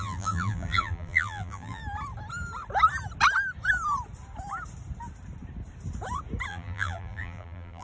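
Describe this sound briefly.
A litter of Cavapoo puppies whimpering and yipping: many short, high-pitched cries overlapping almost without a break.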